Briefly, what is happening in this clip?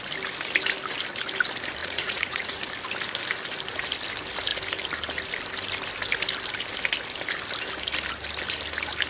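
Water jet of a fountain gushing up and splashing back down: a steady, dense patter of small splashes.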